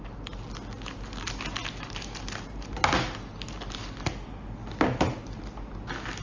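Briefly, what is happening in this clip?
Clear plastic wrapping crinkling and tearing as it is cut and pulled off a graded coin slab. The crackles come irregularly.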